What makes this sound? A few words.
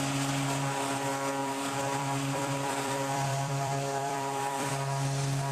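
orbital sander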